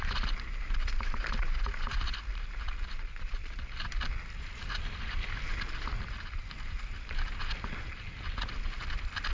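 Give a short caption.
Mountain bike descending a dirt forest singletrack at speed: tyres rolling over dirt and roots with a continuous hiss, and frequent knocks and rattles from the bike over bumps, over a steady low rumble.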